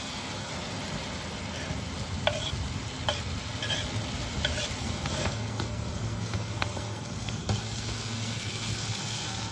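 Diced corn, carrots and potatoes sizzling in a frying pan as a wooden spatula stirs them, with a handful of sharp knocks of the spatula against the pan.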